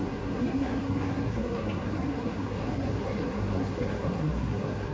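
A steady low mechanical hum, with a few faint scrapes of a metal spatula lifting stir-fried noodles out of a wok.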